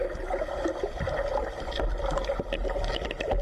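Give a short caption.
Underwater sound through a submerged camera: a muffled low rumble with gurgling bubbles and a steady drone running through it, with scattered faint clicks.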